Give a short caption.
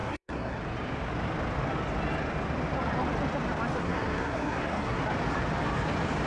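Busy city street sound.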